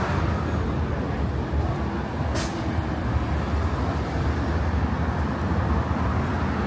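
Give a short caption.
City street traffic: a steady low rumble of passing engines and tyres.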